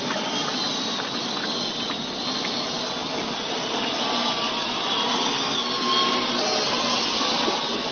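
Parrot AR.Drone quadcopter in flight: its four electric motors and propellers give a steady whirring hiss with a high whine that drifts in pitch. It gets louder from about five and a half seconds in as the drone passes closer, then eases off.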